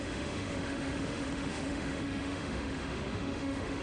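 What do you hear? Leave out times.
A freight train's boxcars and tank cars rolling steadily past at a level crossing: a continuous rumble and clatter of wheels on the rails, with a steady tone running under it.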